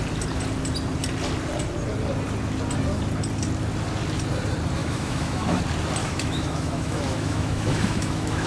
venezia palanca
venezia giudecca: palanca
Venice, Italy, 24 October 2010